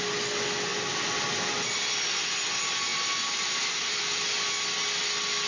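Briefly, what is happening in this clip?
Wravor WRC 1000 horizontal band sawmill running.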